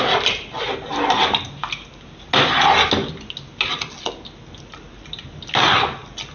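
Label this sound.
stirring spoon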